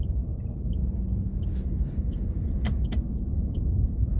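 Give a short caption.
Low rumble of a car's engine and tyres on the road, heard from inside the moving car.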